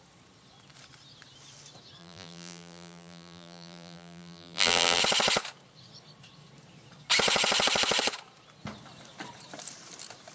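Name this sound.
airsoft gun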